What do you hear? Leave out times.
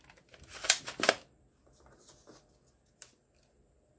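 Plastic toy foam-dart blaster being worked by hand.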